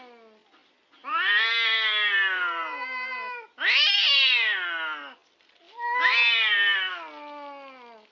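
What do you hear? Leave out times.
A domestic cat meowing over and over.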